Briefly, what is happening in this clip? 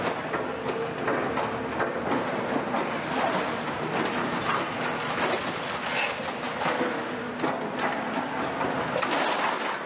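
Demolition excavators handling scrap steel: a continuous clatter and scraping of steel beams and roof sheeting as they are dragged, dropped and cut, with many sharp metal knocks. Under it runs the steady drone of the machines' diesel engines and hydraulics.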